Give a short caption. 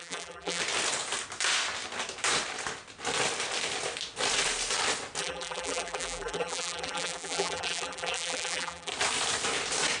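Silver plastic mailing bag crinkling and crackling in the hands as it is handled and pulled open, an unbroken run of sharp crackles and rustles.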